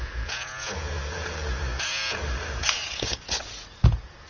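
Battery-powered electric eraser buzzing as it rubs out a pencil mark on paper, with two stronger passes about half a second and two seconds in. The buzz stops around three seconds in, and a single sharp knock follows about a second later.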